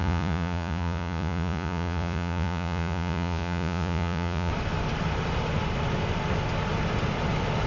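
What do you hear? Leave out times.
Case IH combine harvesting wheat.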